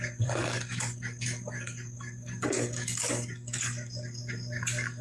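Close-up chewing of crispy fried fish: a run of irregular crunches and mouth sounds, the loudest a few seconds in, with small clicks of fingers on the plate and dipping bowl. A steady low hum runs underneath.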